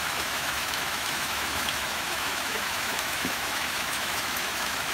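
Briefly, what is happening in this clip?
Steady rain falling: an even, unbroken hiss of drops.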